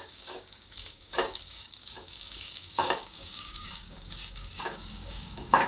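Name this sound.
spatula stirring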